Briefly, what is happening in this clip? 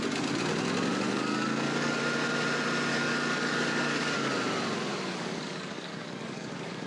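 Propane-fuelled Kawasaki FH500V V-twin engine idling.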